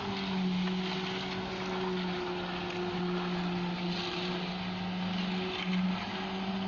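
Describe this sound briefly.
Concrete pump truck's engine running with a steady drone.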